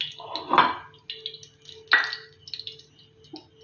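Cooking oil poured from a small glass onto a cast-iron tawa, with light clinks of glass and pan. A louder scrape or splash comes about two seconds in, followed by sparse small crackles.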